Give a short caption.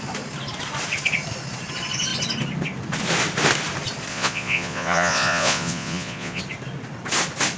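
Chickens clucking now and then, over a fast, steady scratchy ticking.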